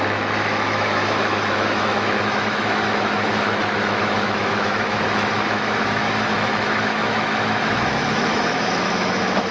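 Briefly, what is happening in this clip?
Off-road 4x4 engine running steadily.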